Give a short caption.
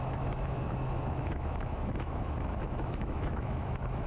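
Triumph Street Twin's 900 cc parallel-twin engine and exhaust running steadily at a cruise, with wind buffeting the microphone.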